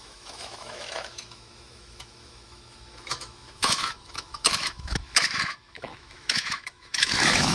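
Clicks and small rattles as the controls on a Predator 1-inch gas water pump's engine are set for starting. About six and a half seconds in, a loud burst of noise comes as the engine is pull-started.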